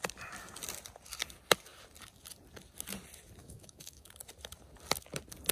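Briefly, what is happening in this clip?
Adhesive tape being pulled off its roll in short, irregular rips and wound around insulation on a pipe end.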